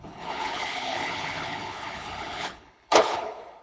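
A 10-inch steel taping knife scraping along paper drywall tape, pressing the excess joint compound out from behind it. One long stroke of about two and a half seconds, then a louder stroke starting sharply about three seconds in, and another beginning near the end.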